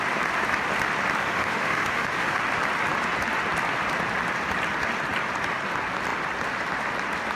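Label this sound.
audience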